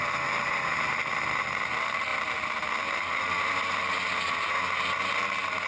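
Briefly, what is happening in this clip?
Race snowmobile engine heard from on board the sled, running loud and steady at speed with its pitch wavering.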